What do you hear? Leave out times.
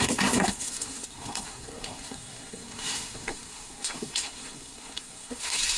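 A small paddled boat.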